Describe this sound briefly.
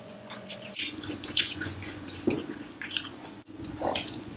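Close-miked eating sounds: wet chewing, lip smacks and small bites as roasted chicken, biryani and raw onion are eaten by hand.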